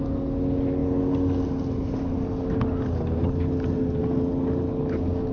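A boat motor humming steadily at an even pitch, with a brief waver about three seconds in and a few faint ticks.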